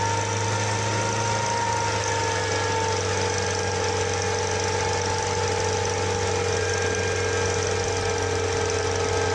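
Truck-mounted soil-test drill rig running steadily with a constant droning note while its flight auger turns and is drawn up out of the test hole; the note shifts slightly about three or three seconds in.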